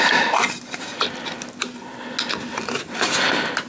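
Mostly quiet, with a few faint, sharp clicks and soft rubbing from small 3D-printed plastic pegs being handled and pushed into a plastic jig on a wooden board.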